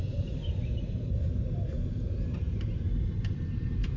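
A steady low rumble with a few faint clicks.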